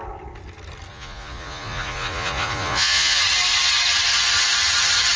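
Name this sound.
bicycle freehub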